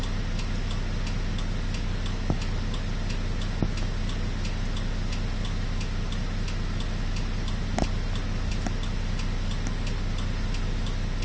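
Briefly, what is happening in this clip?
A city bus's diesel engine idling at a standstill, heard from inside the cabin.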